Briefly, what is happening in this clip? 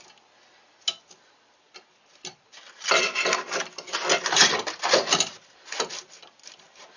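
Hand-handling noise at a bench drill press: bursts of scraping and rubbing with light metallic clinks as the chuck and the clamped barrel are adjusted by hand.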